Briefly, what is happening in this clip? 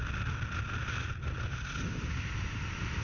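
Jump plane's propeller engines and the rush of air in the open cabin, going on to steady wind blasting past the helmet camera as the skydivers climb out and fall.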